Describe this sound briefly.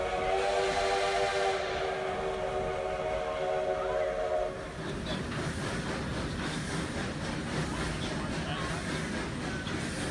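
Steam locomotive's chime whistle sounding three long, loud blasts of several tones at once.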